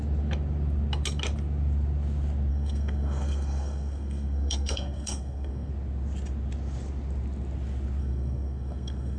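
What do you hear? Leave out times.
Combination wrench clinking and clicking against the saddle clamp nuts on a bike seat post as they are tightened, in scattered irregular metal clicks, over a steady low hum.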